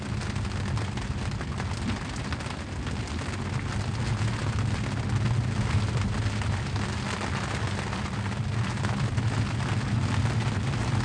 Isleornsay, Skye, Scotland, UK - Waiting Out a Storm: Anchored (Part 2)
Recorded with a pair of DPA 4060s and a Sound Devices MixPre-3
7 July 2019